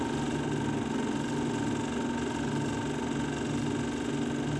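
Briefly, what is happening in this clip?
A machine running steadily: an even hum with a fast rattling flutter underneath and a few steady high tones.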